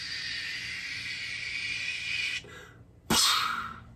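A person blowing a long, steady breathy hiss into cupped hands for about two and a half seconds. Near the end comes a single sudden burst, louder than the hiss, which dies away within about half a second.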